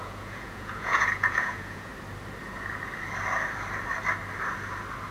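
Skateboard wheels rolling and scraping on a concrete bowl, with a few sharp clacks of the board and trucks hitting the surface, over a steady low hum.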